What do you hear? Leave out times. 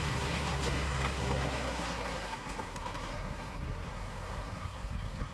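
New Holland T7060 tractor's six-cylinder diesel engine running steadily under ploughing load, growing louder as the tractor approaches.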